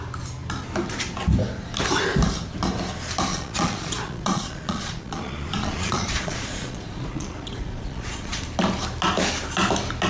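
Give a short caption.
Metal fork scraping and tapping against a disposable plate while gathering noodles, with slurping and chewing in between.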